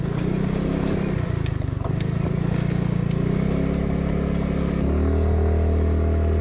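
Suzuki Skydrive Sport scooter's single-cylinder engine pulling away and ridden at low speed, its pitch rising and falling, then settling into a steady, slightly louder note about four and a half seconds in.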